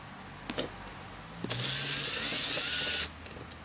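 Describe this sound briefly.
Power drill-driver with a 6 mm socket on an extension, spinning out the two screws at the bottom of a Ford F-150 door panel. It runs in two short bursts.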